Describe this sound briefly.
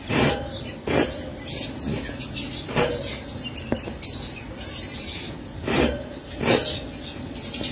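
Lovebirds chirping.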